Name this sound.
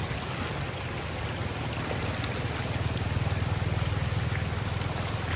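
flowing water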